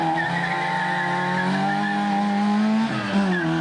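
Autobianchi A112's small four-cylinder engine revving hard under acceleration, its note climbing steadily, then dropping sharply about two and a half seconds in and climbing again, with the tyres squealing.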